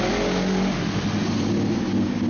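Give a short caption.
Road traffic noise with voices talking over it, continuous throughout.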